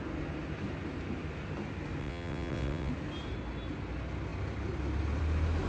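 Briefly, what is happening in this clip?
School bus engine running at the stop amid street traffic noise.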